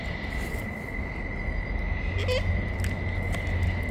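A steady, high-pitched insect drone, one unbroken tone, with a short rising chirp about two and a half seconds in.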